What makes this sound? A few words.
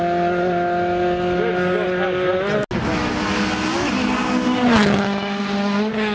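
rally car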